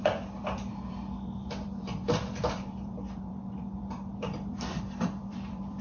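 Kitchen handling sounds: scattered light knocks and clicks of cookware and cabinets being handled, over a steady low hum.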